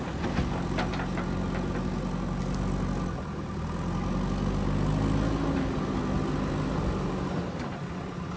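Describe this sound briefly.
JCB backhoe loader's diesel engine working under load, its revs rising and falling again several times. A few sharp knocks come over it.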